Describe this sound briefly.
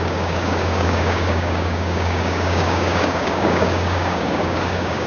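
Motorboat engine hum over wind buffeting the microphone and water washing.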